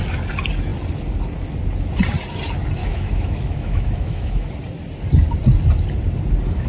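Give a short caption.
Deep, steady rumble of a large container ship under way heading out of port, with water splashing and trickling close by.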